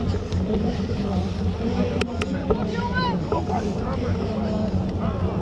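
Wind rumbling steadily on an action camera's microphone as it rides along on a mountain bike, with voices calling out around the middle and two sharp clicks about two seconds in.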